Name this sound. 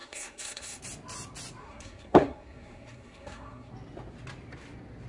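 spray can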